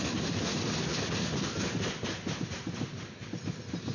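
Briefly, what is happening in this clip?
Heavy freight train of loaded open-top gondola wagons rolling past at speed: a loud, continuous rush of steel wheels on rail with a rapid clickety-clack of wheelsets over the rail joints, swelling and easing as the wagons go by.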